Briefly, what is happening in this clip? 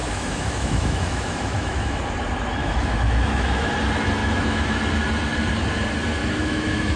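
NSW TrainLink Hunter railcar, a diesel multiple unit, pulling slowly into the platform: a steady low rumble of its underfloor diesel engines and wheels on the rails.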